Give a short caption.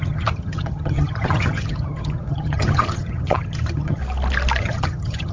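Canoe paddling on calm water: the paddle dipping and water splashing and trickling off the blade at irregular intervals.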